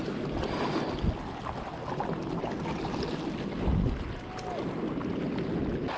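Wind buffeting a body-worn camera's microphone over small waves washing on a rocky shoreline, a steady rough rush, with a brief low rumble about three and a half seconds in.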